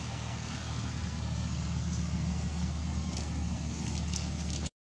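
Steady low rumble of a running engine, with a hiss above it, that cuts off suddenly near the end.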